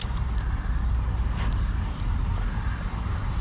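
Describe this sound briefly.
A faint siren in the distance.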